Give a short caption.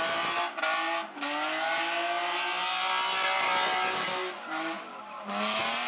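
Nissan Laurel's engine held at high revs during a burnout, its tyres spinning on the pad. The revs drop briefly and climb back up several times.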